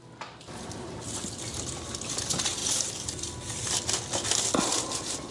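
Rustling and crinkling of artificial Christmas tree branches and glittery decorative picks as they are pushed in and arranged at the treetop, with small scratchy clicks throughout.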